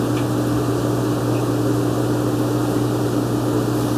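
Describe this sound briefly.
Aquarium filter or pump running with a steady, unchanging hum and a wash of noise.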